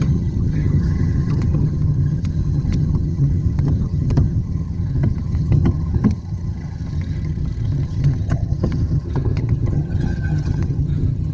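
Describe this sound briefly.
Bicycle ridden over a rough cyclocross course, heard close up as a steady low rumble with many scattered rattles and knocks from the bike.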